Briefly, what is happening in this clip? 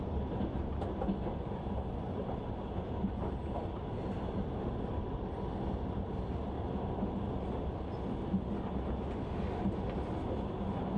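Passenger train running at speed, heard from aboard a carriage: a steady rumble of wheels on the rails with a faint steady hum and a few light knocks scattered through it.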